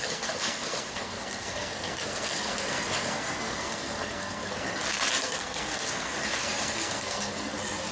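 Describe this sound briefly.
Vacuum cleaner running steadily over carpet, a constant motor whine under the airflow noise.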